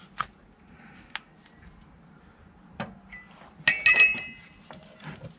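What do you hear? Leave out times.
Scattered metallic clicks and knocks of hand tools being handled.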